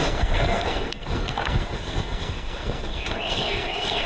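Footsteps of a person walking a few quick strides over leaf litter and pine needles on a forest floor, a run of irregular soft steps and knocks.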